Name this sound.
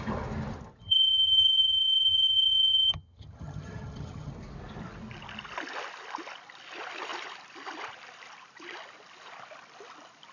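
anchor windlass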